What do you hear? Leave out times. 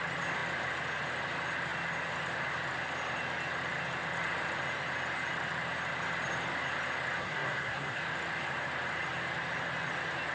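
Truck-mounted borewell drilling rig running steadily while drilling. The engine and compressor drone, and compressed air blasts water and cuttings up out of the bore, giving a loud, unbroken hiss.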